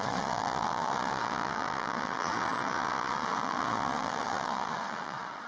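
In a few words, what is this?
road traffic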